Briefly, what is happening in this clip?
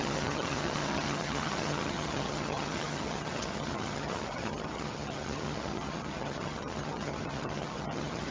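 Heavy rain falling steadily.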